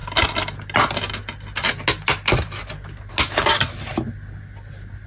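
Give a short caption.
Plastic DVD case snapped open and the disc pressed off its centre hub: a run of plastic clicks and rattles.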